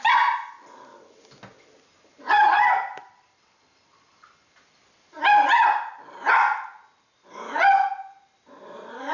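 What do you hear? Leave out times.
Miniature pinscher puppy barking in short, sharp barks, a dozen or so, singly and in quick pairs with pauses between: fearful barking at a spoon sitting in its food bowl.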